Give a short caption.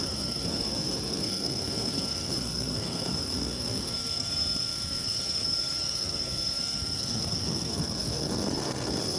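Align T-REX 600E electric RC helicopter heard from a camcorder mounted on the airframe in flight: a steady high whine from the motor and gear drive over the rushing of the rotor.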